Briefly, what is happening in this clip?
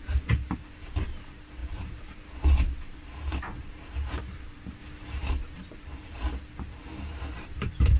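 Hand-pushed carving chisel cutting linden wood along the edge of a leaf's vein: a run of short scraping, slicing strokes at irregular intervals.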